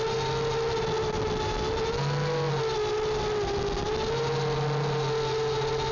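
FPV quadcopter's electric motors whining steadily in flight, the pitch wavering slightly as the throttle shifts, with a lower hum that comes and goes. Loud throughout.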